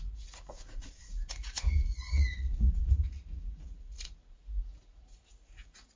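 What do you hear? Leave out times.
Glossy photo prints being handled and shuffled on a table: scattered crisp paper clicks and rustles.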